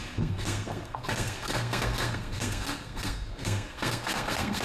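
Airsoft guns firing: irregular sharp snaps and clicks of shots and BB hits, coming faster in a quick run about four seconds in.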